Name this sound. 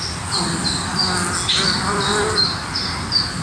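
honeybees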